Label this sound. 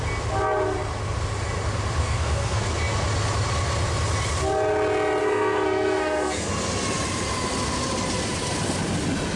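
freight train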